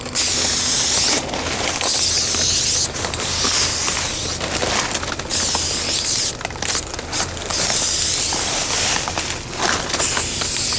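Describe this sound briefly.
Aerosol spray-paint can hissing as graffiti lines are painted.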